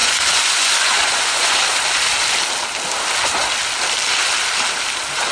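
Sawmill Geyser erupting in bursts: a steady rushing splash of water and steam, swelling to a louder burst about half a second in.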